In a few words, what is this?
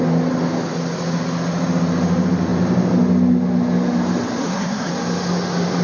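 diesel train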